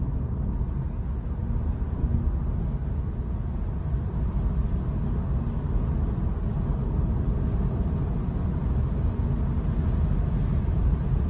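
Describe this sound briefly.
Steady low road rumble and wind noise inside the cabin of a 2022 Honda Insight driving along with its sunroof open.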